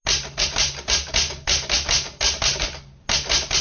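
Rapid typing on a computer keyboard, about five clacking keystrokes a second, with a short pause near the end.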